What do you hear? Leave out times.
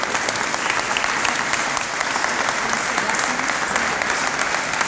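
Applause from a gathered group of people, many hands clapping at a steady level.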